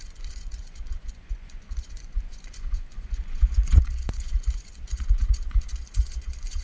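Mountain bike rattling over a bumpy dirt trail at speed, with wind rumbling on the handlebar microphone and a couple of sharp knocks about three and a half seconds in.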